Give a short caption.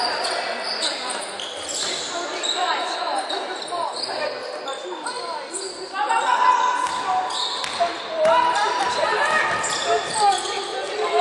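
Basketball game sounds echoing in a large sports hall: the ball bouncing on the hardwood court, sneakers squeaking on the floor, and players calling out.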